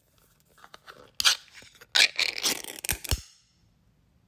Sound effects > Objects / House appliances
Opening Can of Vienna Sausages
A small metal Vienna Sausage can is opened.
metal, can, open, tin, food